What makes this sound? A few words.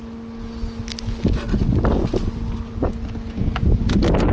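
beehive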